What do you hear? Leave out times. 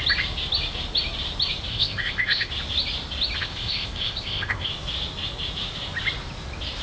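Birds chirping.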